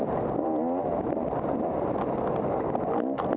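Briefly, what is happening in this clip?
250 cc dirt bike engine running hard off-road, its pitch rising and falling over and over with the throttle, with scattered sharp clicks and clatter.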